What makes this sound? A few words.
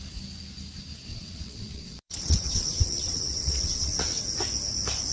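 insects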